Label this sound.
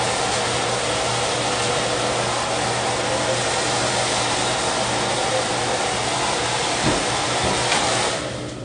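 hair dryer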